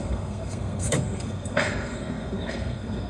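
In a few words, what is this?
clicks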